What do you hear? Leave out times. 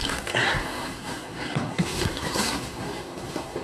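Hotpoint NSWR843C 8 kg front-loading washing machine on a 40 °C mixed main wash: the drum turning with a steady motor hum while wet laundry and water swish inside.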